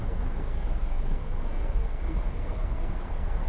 Ascolto il tuo cuore, città, I listen to your heart, city. Several chapters **SCROLL DOWN FOR ALL RECORDINGS** - Round Noon bells on Sunday from terrace in the time of COVID19, Soundscape
"Round Noon bells on Sunday from terrace in the time of COVID19" Soundscape
Chapter XXXIV of Ascolto il tuo cuore, città, I listen to your heart, city.
Sunday April 5th 2020. Fixed position on an internal terrace at San Salvario district Turin, twenty six days after emergency disposition due to the epidemic of COVID19.
Start at 11:52 a.m. end at 00:22 p.m. duration of recording 29’23”.
Piemonte, Italia